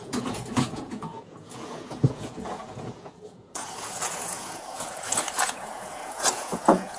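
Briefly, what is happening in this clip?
Scattered faint knocks, clicks and rustles inside a patrol car's cabin.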